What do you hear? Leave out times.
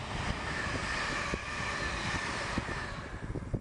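Electric multiple-unit passenger train passing close at speed on the main line.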